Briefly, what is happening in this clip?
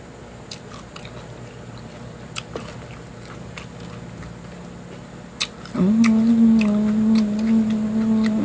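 Close-miked chewing and crunching of raw lettuce, with small crisp clicks throughout.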